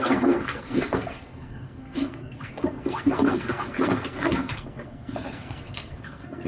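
Water splashing and sloshing in a toilet bowl as a pet laps and paddles at it, in irregular splashes that come and go.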